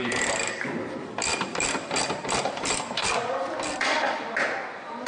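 Hand ratchet clicking as subframe bolts are tightened: a quick run of clicks, about five a second, from about a second in, then a few slower clicks with a loud one near the end.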